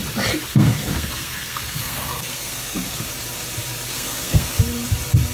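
Knocks of kitchenware on a stone countertop over a steady rushing hiss: one sharp, loud knock about a second in, then three or four lighter knocks near the end.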